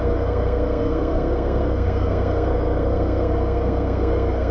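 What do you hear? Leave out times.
Aprilia Tuareg 660's parallel-twin engine running steadily while riding a dirt and gravel trail.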